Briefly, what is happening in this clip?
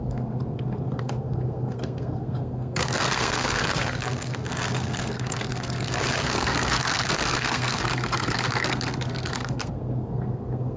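Thin plastic food bag crinkling as it is handled around a flaky pastry, in two stretches.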